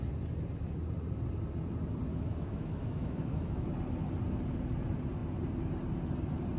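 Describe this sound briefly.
ZXJ-919-A fiber stuffing machine running steadily, its blower moving fiber through the mixing chamber and hoses with a loud constant drone and hum.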